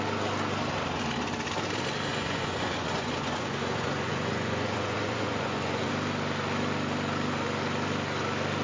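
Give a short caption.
Briggs & Stratton lawnmower engine running at a steady speed.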